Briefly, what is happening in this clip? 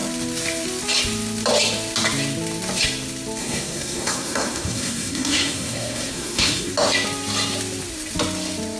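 Spatula scraping and clacking against a wok as vegetable fried rice is stirred over the heat, under a steady sizzle. The clacks come irregularly.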